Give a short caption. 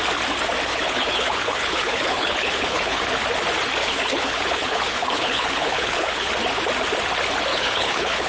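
Steady rushing, trickling noise like running water in a stream.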